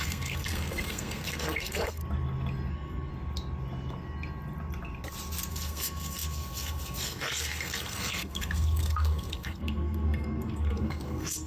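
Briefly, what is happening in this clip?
Makeup sponge being squeezed and rinsed in a glass of soapy water at a sink: irregular splashing and squelching water, with bursts that come and go.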